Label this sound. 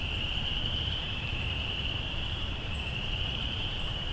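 frog chorus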